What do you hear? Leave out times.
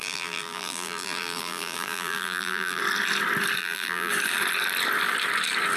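A small tornado-maker motor spins the water in a clear tube with a steady whir.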